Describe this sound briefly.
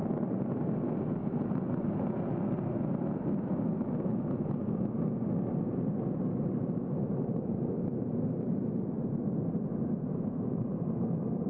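Tupolev Tu-160's four NK-32 afterburning turbofans at full power on a take-off run.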